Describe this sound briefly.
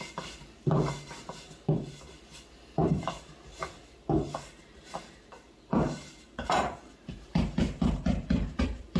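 Wooden rolling pin rolling out dough on a board: irregular knocks and thumps.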